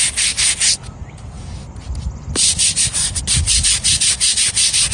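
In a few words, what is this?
scrub brush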